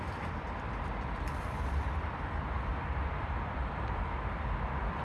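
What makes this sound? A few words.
ambient noise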